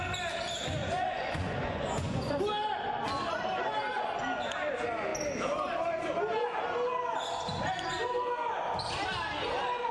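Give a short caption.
Live basketball play on a hardwood gym floor: a basketball bouncing as it is dribbled, many short high squeaks of sneakers on the court, and players and spectators calling out.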